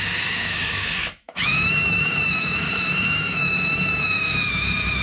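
Electric food chopper's motor whining as its blades grind vegan ham with batter flour into a paste. It cuts out briefly about one and a half seconds in, then starts again with a quickly rising whine whose pitch sags slightly as it runs.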